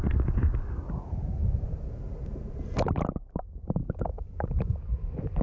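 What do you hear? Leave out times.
Muffled underwater sound picked up through a waterproof camera housing: a steady low rumble of moving water.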